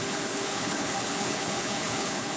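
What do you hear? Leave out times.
Mazak Space Gear 48 CNC laser cutting sheet metal: a steady loud hiss with a constant machine hum of several steady tones.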